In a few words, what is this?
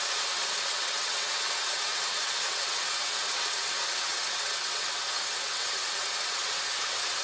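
table saw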